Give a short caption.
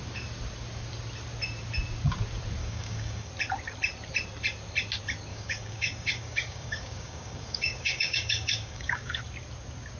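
Steady high-pitched insect drone.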